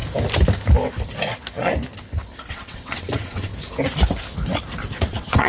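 Dogs panting, with irregular low thumps and knocks.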